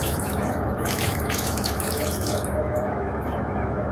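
Wet squelching of a hand mixing raw chicken marinade with yogurt and spices in a steel bowl, in short repeated squishes that stop about three seconds in.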